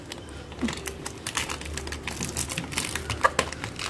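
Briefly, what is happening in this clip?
A plastic packet being pulled and worked loose from thick frost in an iced-up freezer compartment.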